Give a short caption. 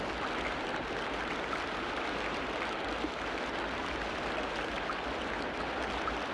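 Steady rushing noise.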